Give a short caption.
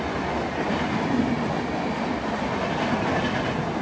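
Duronto Express coaches behind a WAP-4 electric locomotive rushing past close by, with a steady roar of wheels on rail and rhythmic clickety-clack over the rail joints.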